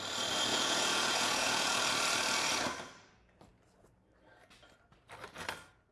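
Cordless Milwaukee Super Sawzall reciprocating saw with a carbide metal-cutting blade sawing through a thick steel I-beam: a steady, harsh, hissing cut with a high whine. It stops a little after two and a half seconds in, followed by a few quiet clinks as the saw is handled.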